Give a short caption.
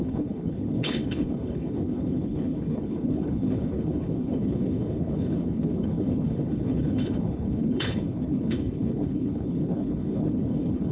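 Hand-hammer blows on hot steel against an anvil, as a split railroad spike is hammered open into a cross.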